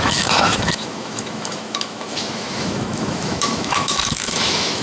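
Socket wrench working the 13 mm bolts on an outboard lower-unit housing: a few sharp metal clicks and clinks in the first second, then a run of small ratchet-like ticks around four seconds in.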